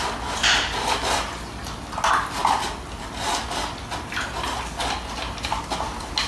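Great Dane puppy eating the last pieces of dry kibble from a small bowl: faint, irregular crunching and clicking as it chews and noses the bowl.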